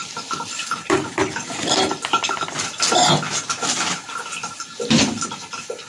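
Scattered light knocks and clatter of small objects being handled in a small tiled bathroom, a few separate strokes a second or so apart.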